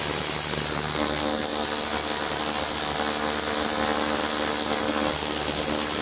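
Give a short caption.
Ultrasonic cleaning tank running with its liquid-circulation (microbubble) pump: a steady hum with a hiss over it, unchanging throughout.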